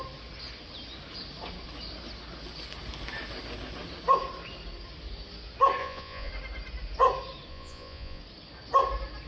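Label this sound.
animal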